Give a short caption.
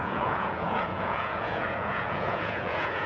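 Jet noise from a Saab JAS 39 Gripen's Volvo RM12 turbofan during a low display pass.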